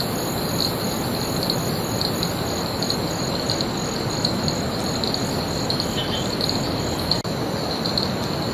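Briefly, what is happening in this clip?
Rainforest insects chirping in a steady, pulsing chorus over a constant hiss.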